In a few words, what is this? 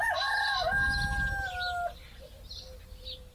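rooster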